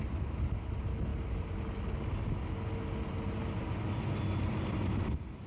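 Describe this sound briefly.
Steady low rumble of vehicles in motion, heard from a car pacing a freight train led by GE C40-8 diesel locomotives across the river.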